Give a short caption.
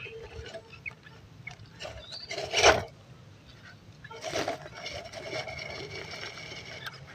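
Small electric RC crawler drivetrain, a 260-size brushed motor and geared axles, whining steadily as the scale truck crawls over a log.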